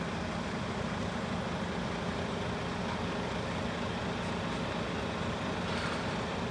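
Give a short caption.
Road vehicles idling in a queue at lowered level-crossing barriers.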